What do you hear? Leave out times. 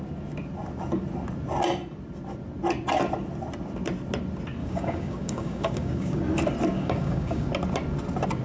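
Scattered, irregular clicks and knocks of a Cambium ePMP Force 100 radio housing and its mounting bracket being handled and fitted together, with SMA cables pulled through. A steady low hum runs underneath.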